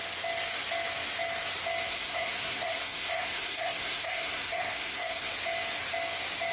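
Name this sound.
crossing bell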